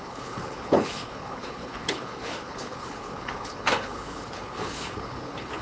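Scattered light knocks and clicks from hands working a stop-motion set-up, the loudest about a second in, over a steady room hum.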